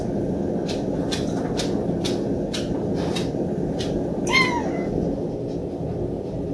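Steady low room hum with a few faint clicks in the first half, and one short high-pitched cry that falls in pitch about four and a half seconds in.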